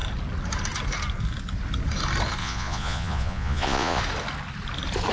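Steady low rumble of wind and water at the shoreline, with scattered faint clicks and two brief louder rushes of noise, about three and a half seconds in and near the end.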